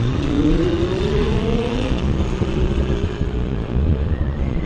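Yamaha R1 inline-four engine accelerating, its pitch rising steadily for about two seconds, then rising again more slowly after a gear change. Under it runs a heavy low rumble of wind on the microphone.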